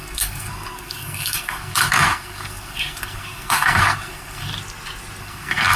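Soft wet squishes and spoon scrapes from a butterflied milkfish being rubbed with a vinegar-and-chopped-garlic marinade in a plastic tray. A few short, faint sounds a second or two apart, over a low steady hum.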